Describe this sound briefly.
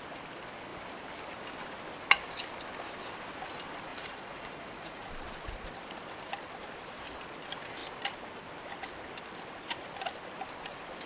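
Scattered small clicks, taps and rustles of hands handling small objects, over a faint steady hiss.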